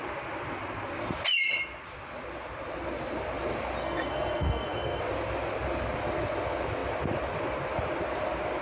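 An Alexandrine parakeet gives one short, loud, shrill call about one and a half seconds in, over a steady background hiss. Two faint clicks come later.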